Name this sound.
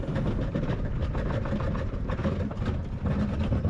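boat wind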